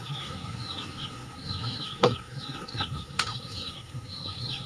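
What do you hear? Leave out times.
Chicks peeping steadily in short, falling chirps.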